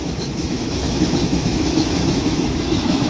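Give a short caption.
Container freight train passing close by, its flat wagons' steel wheels rolling and clattering on the rails in a loud steady roar.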